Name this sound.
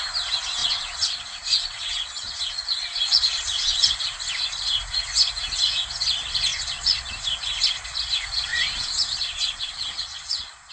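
birds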